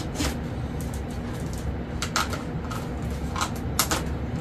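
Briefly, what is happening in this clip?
Scattered light clicks and scrapes of a small hex driver working a machine screw in the foam glider's tail fittings.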